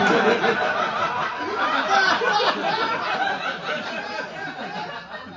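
Audience laughing loudly, many voices at once, the laughter dying down near the end.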